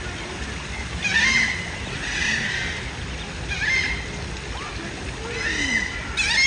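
Black-necked swans calling: about five short, high whistling calls spaced unevenly, over a low steady outdoor background.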